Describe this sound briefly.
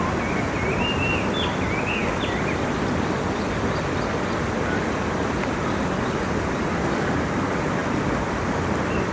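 Steady rush of running water.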